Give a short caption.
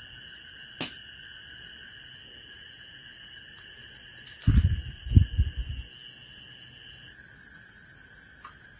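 Night insect chorus: several steady high-pitched trills from crickets and other insects, with bursts of rapid chirping coming and going.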